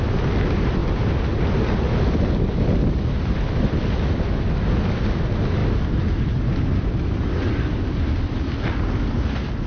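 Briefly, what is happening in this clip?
Heavy, steady wind noise buffeting the microphone of a camera carried by a cross-country skier moving along a groomed track.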